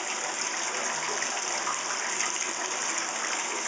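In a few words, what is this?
running water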